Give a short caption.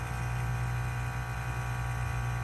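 2013 Tesla Model S air-suspension compressor charging the system, a steady pump hum. It runs over and over because air keeps escaping from a T-connector in the front air line, which the owner takes to have worked loose from vibration.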